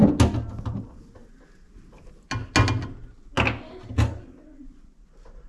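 Kitchen utensils knocking and clattering: a few sharp knocks near the start, a quick run of clinks around three seconds in, then two more knocks.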